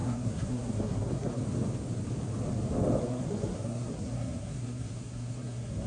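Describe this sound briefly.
Long low rumble of thunder rolling on and slowly fading.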